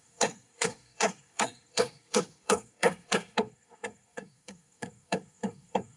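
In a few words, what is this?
chopping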